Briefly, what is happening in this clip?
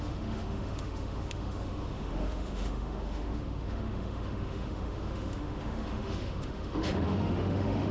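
Fishing boat's engine running steadily with a low, even hum.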